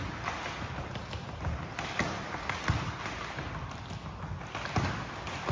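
Tap shoes striking a wooden dance floor as a group of dancers works through steps together: a steady stream of sharp clicks mixed with dull thumps in an uneven rhythm.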